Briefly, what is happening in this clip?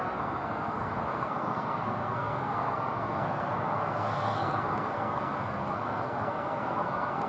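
Steady, even roar of outdoor urban background noise, traffic-like, with no rise or fall.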